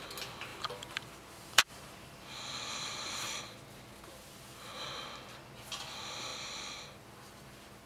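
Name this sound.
wiping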